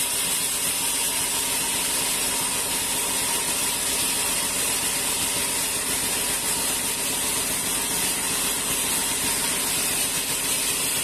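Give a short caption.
Band sawmill running steadily.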